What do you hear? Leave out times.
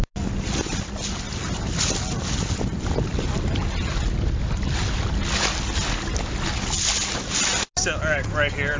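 Motorboat engine running steadily, with wind buffeting the microphone.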